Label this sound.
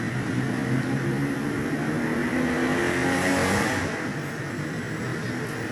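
vehicle engine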